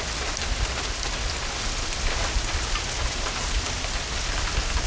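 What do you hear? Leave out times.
Steady rain falling in a thunderstorm, as an even hiss of drops.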